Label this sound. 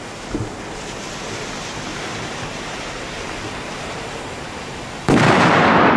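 gas torch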